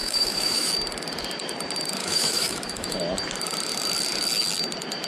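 Shimano Sienna 2500 spinning reel being cranked while a large steelhead is fought on the line, its gears and handle turning, over the rush of the river.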